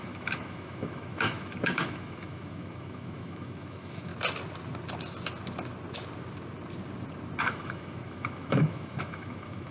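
Lego bricks handled by hand: scattered sharp plastic clicks and taps at irregular intervals, loudest a pair about one and a half to two seconds in, with a duller knock near the end.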